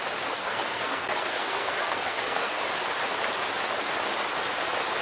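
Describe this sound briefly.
Heavy downpour: dense, steady rain pouring onto wet asphalt and the roofs of parked cars.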